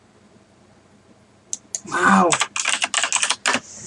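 Computer keyboard typing: a quick run of about eight keystrokes in the second half, preceded by two single key clicks and a brief wordless voice sound.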